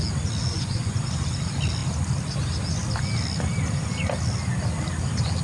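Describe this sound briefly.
Outdoor ambience with a steady, faint high insect drone over a low background rumble.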